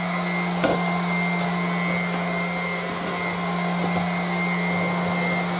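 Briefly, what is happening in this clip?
Electric 5-inch random orbital sander running freely off the work, a steady motor hum.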